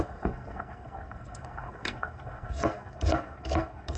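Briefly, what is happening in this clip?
A run of sharp knocks and clatters of kitchen work.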